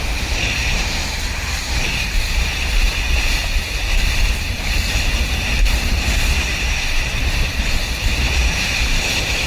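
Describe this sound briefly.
Wind rumbling on the microphone over the steady rush and spray of a kiteboard planing across choppy water, with small uneven surges as it hits the chop.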